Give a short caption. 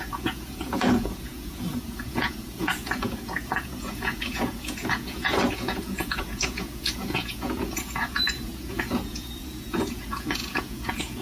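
A cat eating after tooth extraction surgery for stomatitis, heard as faint, irregular chewing and mouth clicks.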